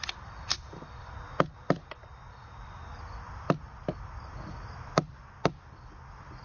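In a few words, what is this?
rifle action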